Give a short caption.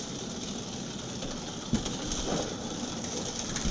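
Small battery-powered vibrating toy bugs buzzing and rattling on a concrete floor, a steady hiss with faint scattered ticks.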